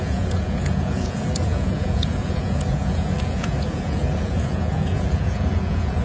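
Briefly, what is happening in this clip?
Steady, loud low rumble of noise, with a few faint clicks.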